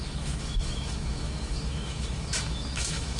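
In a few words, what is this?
hammer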